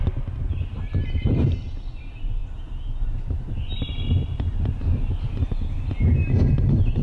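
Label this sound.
wild turkey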